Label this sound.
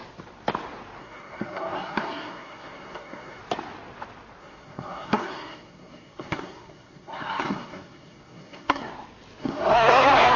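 tennis rally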